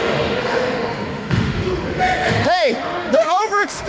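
Basketball game sounds in an echoing gym: crowd chatter and a ball being dribbled on the hardwood court. From about halfway through come high squeals that bend up and down in pitch.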